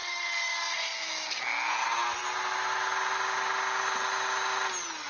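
Small handheld rotary tool driving a drill bit into a plastic multimeter case: a high motor whine that sags slightly under load, rises again about a second in, runs steady, then falls in pitch as the tool is switched off and spins down near the end.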